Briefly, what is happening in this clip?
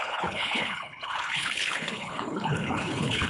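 Shallow river water splashing and trickling.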